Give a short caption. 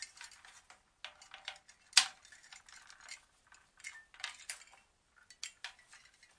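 Light, irregular clicks and knocks of wood on wood as a hand-built wooden model Land Rover Defender is handled and set down on a wooden bench.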